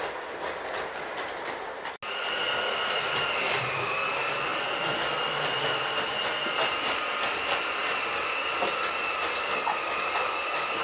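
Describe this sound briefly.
LGB G-scale electric model train running around its track, with a steady whine and scattered light clicks from the wheels over the track.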